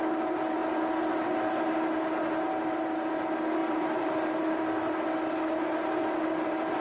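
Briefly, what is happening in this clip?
Large car ferry's engines and onboard machinery running with a loud, steady droning hum made of several fixed tones, unchanging throughout.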